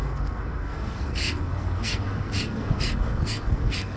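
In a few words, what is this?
bird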